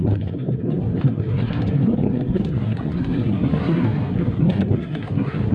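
Wind buffeting the microphone aboard a small fishing boat at sea: a loud, steady rumble with water sounds around the hull beneath it.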